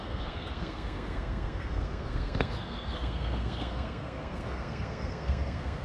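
Small birds singing: several short high chirps and a thin high trill about four and a half seconds in, over a steady low outdoor rumble. One sharp click about two and a half seconds in.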